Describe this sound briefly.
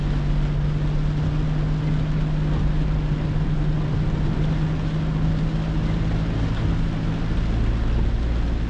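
Cab interior of a 2010 Toyota Hilux pickup on the move in heavy rain: a steady engine drone with tyre hiss on the wet road and rain on the body and windscreen.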